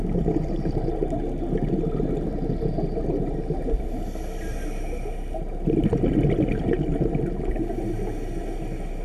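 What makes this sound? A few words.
water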